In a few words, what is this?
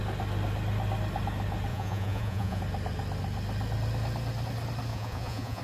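bulldozer engine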